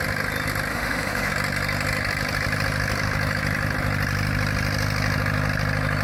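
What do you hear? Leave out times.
Ford Major tractor's four-cylinder diesel engine running steadily and growing gradually louder.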